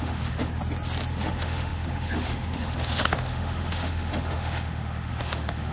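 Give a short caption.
Small tractor's engine running steadily as it tows a loaded two-wheel trailer over a dirt forest track, with irregular knocks and rattles over the hum.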